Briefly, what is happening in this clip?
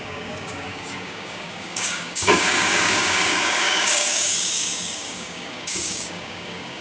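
M7 railcar toilet flushing: a short hiss.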